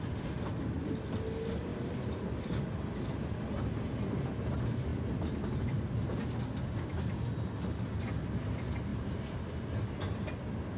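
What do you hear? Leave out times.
Loaded freight cars of a slow freight train rolling along the track: a steady rumble with wheels clacking over rail joints and a few brief, faint wheel squeals.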